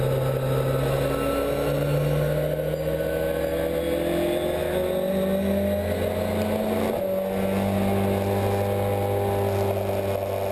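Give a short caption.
Millington-engined Ford Escort race car's engine heard from inside the stripped cabin, pulling at moderate revs.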